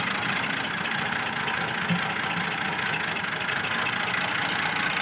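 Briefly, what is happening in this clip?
Massey Ferguson 135 tractor engine running steadily just after starting, with a knocking clatter.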